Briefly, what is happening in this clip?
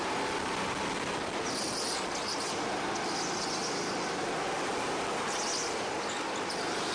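Go-kart engine running hard through a lap, its pitch rising and falling as the kart accelerates and slows for corners. Short high tyre squeals come now and then.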